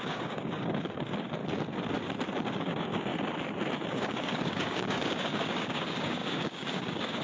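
Strong wind buffeting the microphone: a loud, steady rush of wind noise.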